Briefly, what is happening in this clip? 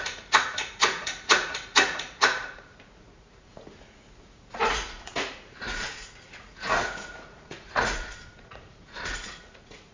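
Metal knocking and clanking.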